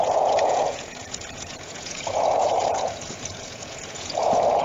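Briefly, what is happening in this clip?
Cave water ambience.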